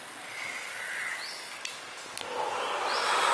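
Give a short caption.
Crows cawing now and then, with a few sharp clicks in between.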